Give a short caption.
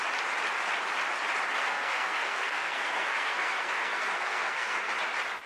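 Audience applauding as an award is presented.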